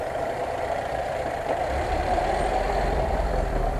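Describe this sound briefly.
Chevrolet Niva SUV driving slowly past at close range over a muddy track, its engine running steadily.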